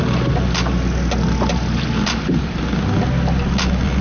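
A steady low motor hum from the boat, with sharp ticks about twice a second and one louder knock about two and a half seconds in.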